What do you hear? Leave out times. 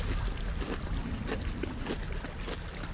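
Close-up chewing of crisp vegetable tempura, a run of small crunching clicks.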